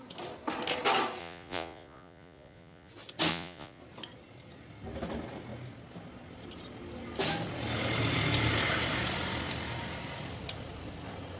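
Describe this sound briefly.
Sharp clicks and knocks of hand tools such as pliers on a refrigerator compressor's copper tubing.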